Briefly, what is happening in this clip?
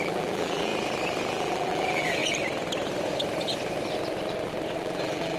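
Go-kart engine running under the driver, its pitch rising and falling as the throttle opens and closes through the corners. A few brief high squeals come through at intervals.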